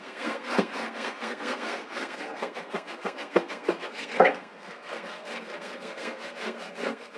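Paint roller rolling a thin coat of primer onto the fibreglass wall of a water tank: a steady sticky rubbing with a fast, even crackle of several ticks a second, and one sharper knock about halfway through.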